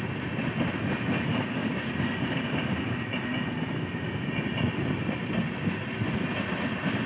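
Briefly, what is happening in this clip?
Indian Railways express train passing close by.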